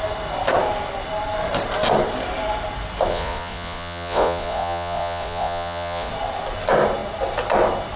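Metal fork tapping and scraping against a nonstick frying pan while breaking up a block of instant noodles in water: a string of sharp, irregular clinks, the two loudest close together about six and a half seconds in.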